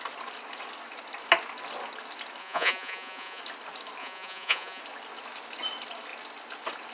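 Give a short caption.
Steady hiss of pots cooking on the stovetop, with scattered sharp clinks of utensils against cookware.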